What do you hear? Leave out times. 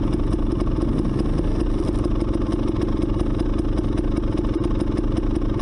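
Off-road dirt bike engine running at low trail speed, its revs rising and falling over and over as the throttle is worked over rough ground.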